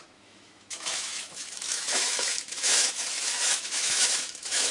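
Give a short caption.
Unboxing sounds: scattered knocks, taps and rustles of cardboard and foam packing being handled.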